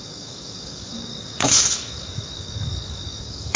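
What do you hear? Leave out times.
Five shots from a Hatsan 125 .22-calibre spring-piston air rifle, pellets striking a cardboard target.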